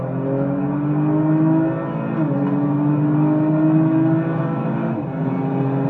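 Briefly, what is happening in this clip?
Audi RS5's 2.9-litre twin-turbo V6 accelerating at full throttle. Its pitch climbs through each gear and drops back at each upshift, and the last gear pulls in one long steady rise.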